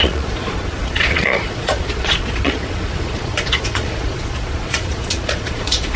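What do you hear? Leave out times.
Crab leg shells being cracked and pulled apart by hand: scattered sharp cracks and clicks at irregular moments, over a faint low hum.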